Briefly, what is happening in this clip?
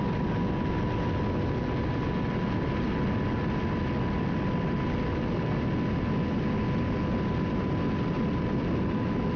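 Kawasaki ZX-6R's inline-four engine held at high revs at top speed, a steady high-pitched note over heavy wind rush. Late on, the throttle closes and the engine note falls as the bike slows.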